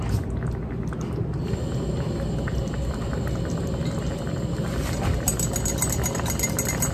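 Vegetables simmering in broth thickened with cornstarch slurry in a stainless steel pan, the heat just turned up so the slurry will set: a low steady bubbling, with quick popping and crackling picking up about five seconds in.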